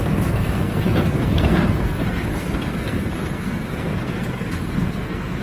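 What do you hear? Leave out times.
Steady engine and road rumble heard from inside a moving vehicle, mostly deep and low.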